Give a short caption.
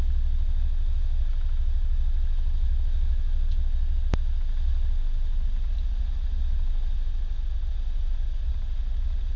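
Steigercraft boat's engine running steadily under way, a loud low drone heard from inside the cabin.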